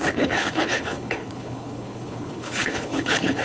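Kitchen knife slicing a tomato into wedges on a wooden cutting board: short cutting strokes and knocks of the blade on the board, in two bursts with a pause between, each with one sharper click.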